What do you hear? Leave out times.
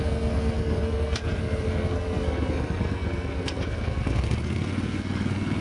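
Argo Avenger 750 EFI amphibious 8x8's V-twin engine running steadily under load as the vehicle drives.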